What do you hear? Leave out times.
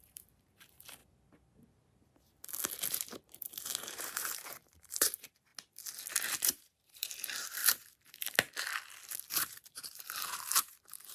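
Foam-bead slime (floam) squeezed and kneaded by hand out of egg-shaped plastic containers: irregular crunching and crackling of the tiny foam beads.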